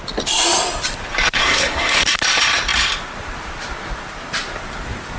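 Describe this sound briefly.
Small metal engine parts and hand tools being handled on a workbench.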